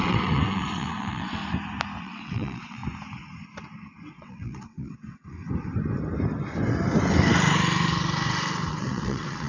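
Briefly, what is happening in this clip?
Two road vehicles pass close by, one after the other.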